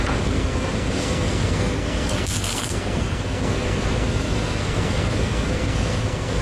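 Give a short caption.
Sheet-metal fabrication in a shop: a MIG welder tack-welding steel taillight buckets into a tail pan, and an air-powered hand tool running in short bursts.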